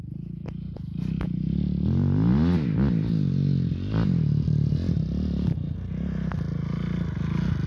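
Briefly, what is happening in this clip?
Dirt bike engine revving hard as the bike rides off and climbs a steep hill, its pitch rising and falling with the throttle.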